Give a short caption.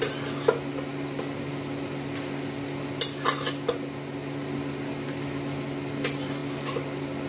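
A metal spoon clinking and scraping against a colander and a ceramic plate while spooning out food.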